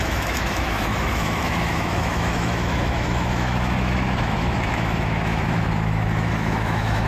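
Steady low mechanical hum with a constant background hiss.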